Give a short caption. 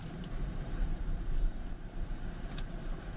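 A car being driven on snowy streets, heard from inside: a steady low rumble of engine and road.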